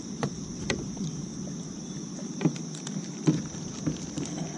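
Irregular knocks and clunks of gear and handling against a fishing kayak, about half a dozen, the loudest near the end, over a steady high drone of insects.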